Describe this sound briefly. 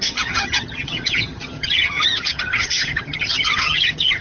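A flock of budgerigars chattering and warbling without a break, thick with quick chirps and squawks.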